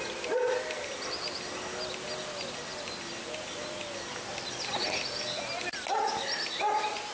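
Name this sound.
dog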